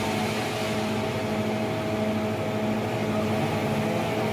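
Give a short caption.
Sawmill engine running steadily at an even speed, a constant hum that neither rises nor falls.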